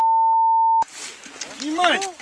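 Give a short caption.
A censor bleep.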